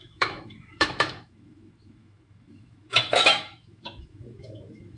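Metal spoon clinking and scraping against an aluminium pressure cooker pot while stirring thick chicken curry: a few sharp clinks in the first second or so, then a longer clatter about three seconds in.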